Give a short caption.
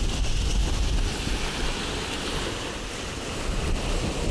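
Sea waves breaking and washing over shoreline rocks, a steady surf hiss that swells and ebbs. Wind buffets the microphone.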